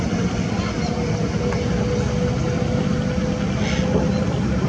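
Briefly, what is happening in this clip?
An engine running steadily, a continuous hum holding a nearly even pitch.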